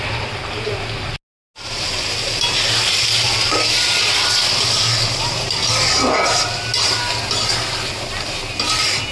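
Thick prawn curry sizzling and bubbling in a metal wok while a metal spatula stirs it, with scrapes and short clinks of the spatula against the pan. The sound cuts out completely for a moment about one and a half seconds in.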